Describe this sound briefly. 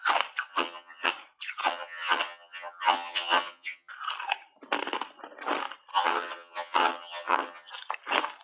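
Close-up chewing and crunching of thin block ice coated in matcha powder, a steady run of sharp crunches with a couple of brief pauses.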